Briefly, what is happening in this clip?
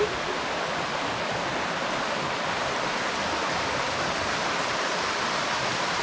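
Shallow stream running over stones, a steady, even rush of water.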